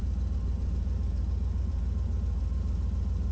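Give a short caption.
Boosted 408 cubic-inch LS V8 running at a steady idle, heard from inside the car's cabin.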